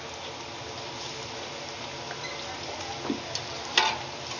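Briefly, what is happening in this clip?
Hot oil in a deep fryer sizzling and bubbling steadily as cornmeal-coated glutinous-rice dough rounds are laid in to fry.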